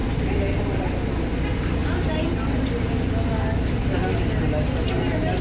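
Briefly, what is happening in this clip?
Volvo B290R rear-engined city bus heard from inside the cabin while under way: a steady low engine and drivetrain drone with road noise.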